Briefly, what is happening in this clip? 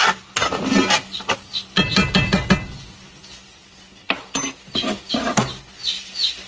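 Metal spoon scraping and stirring onions around a cast iron skillet in repeated strokes.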